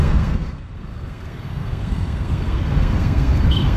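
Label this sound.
cleaver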